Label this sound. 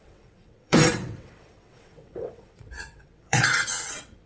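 tableware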